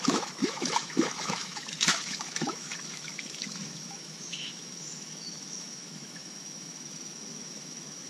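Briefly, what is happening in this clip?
Water sloshing and splashing as octopus pieces are washed by hand in a woven bamboo basket dipped in a shallow stream.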